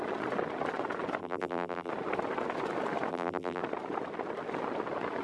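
Britânia Turbo B400 40 cm pedestal fan running fast, a steady rush of air from its blades with the blast buffeting the microphone.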